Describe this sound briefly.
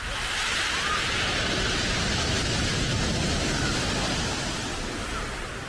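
Sea waves washing onto a pebble beach.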